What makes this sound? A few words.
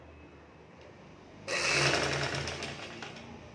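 sewing machine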